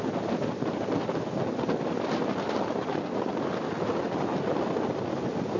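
Long-tail boat under way: its engine runs steadily, mixed with wind buffeting the microphone.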